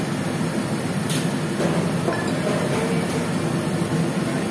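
Steady roar of a commercial gas wok stove's burner and extraction, with a single light clink of the metal ladle on the wok about a second in.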